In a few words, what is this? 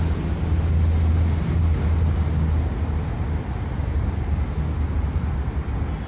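diesel locomotive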